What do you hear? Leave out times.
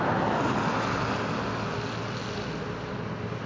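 Road traffic on wet asphalt.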